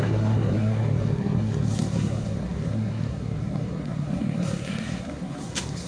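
An engine running steadily: a low hum that slowly gets a little quieter. A few light clicks come near the end.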